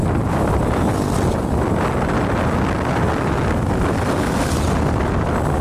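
Wind buffeting the microphone on a bicycle during a fast downhill ride at about 40 km/h: a steady, loud rush of wind noise, heaviest in the low end.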